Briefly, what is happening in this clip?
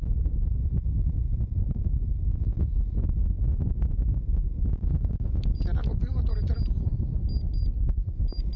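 Strong gusty wind buffeting the microphone: a loud, steady low rumble throughout.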